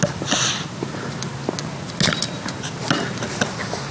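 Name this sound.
ball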